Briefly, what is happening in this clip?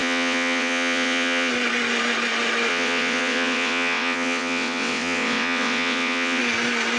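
Electric mixer grinder's motor running steadily at full speed, grinding soaked dried red chillies with a little water into a paste in its steel jar. A steady hum over the whir of the chopping.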